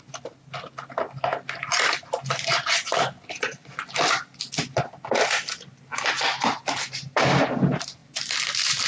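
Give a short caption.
Sealed box of hockey trading cards being unwrapped and opened by hand: plastic wrapping crinkling and tearing in short rustles.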